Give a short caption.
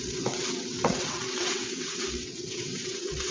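Turmeric rice vermicelli sizzling in a frying pan as it is stir-fried with two wooden spatulas. Light taps and scrapes of the spatulas on the pan come over a steady hiss, with a steady hum underneath.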